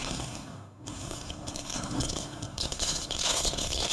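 Foil wrapper of a 2022-23 Revolution basketball hobby card pack crinkling as it is handled, then being torn open, the tearing loudest near the end.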